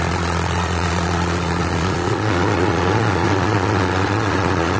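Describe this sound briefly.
Massey Ferguson 7250 DI tractor's diesel engine running hard while stuck in deep mud, its revs rising and dropping back again and again as the driver tries to drive it free.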